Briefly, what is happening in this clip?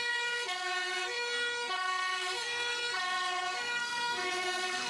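Road traffic passing.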